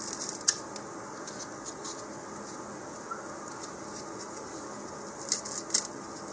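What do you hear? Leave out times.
A few short scratches and clicks as a model rocket's motor mount tube is worked out of a styrofoam ball.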